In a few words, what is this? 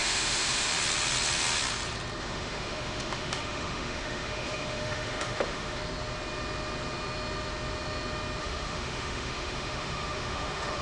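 ventilation hum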